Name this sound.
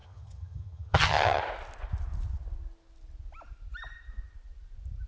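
shotgun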